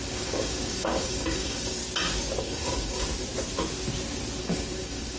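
Diced celery and onions sautéing in oil over medium-high heat, with a faint steady sizzle, as a wooden spoon stirs them and knocks against the pot twice, about one and two seconds in, with a few lighter clicks.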